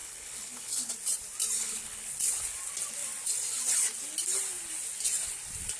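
Sliced onions sizzling in hot oil in a wok-shaped kadai, stirred with a metal spatula that scrapes and clicks against the pan every second or so.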